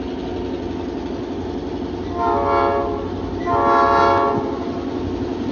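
Amtrak GE Genesis P42DC diesel locomotive sounding its air horn as the train approaches: a short blast, then a longer, louder one, over the steady rumble of the oncoming train.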